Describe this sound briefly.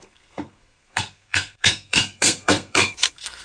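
A white-headed mallet tapping the sections of a metal shelving upright together.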